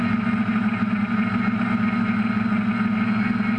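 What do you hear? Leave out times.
DJI F550 hexacopter's motors and propellers running in flight, heard from the craft itself.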